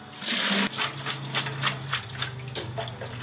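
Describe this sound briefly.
Kitchen tap running over sliced potatoes as they are rinsed.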